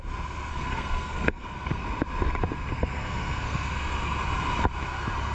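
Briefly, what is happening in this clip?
Fire truck engines running with a steady low rumble, broken by occasional short sharp knocks.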